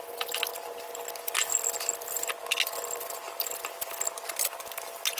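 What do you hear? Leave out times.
Irregular sharp clicks, clinks and knocks as a bare cast-iron drill press head is handled, turned over and rubbed down with a rag on a wooden bench, over a faint steady hum.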